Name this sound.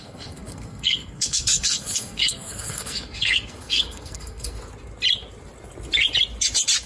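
budgerigar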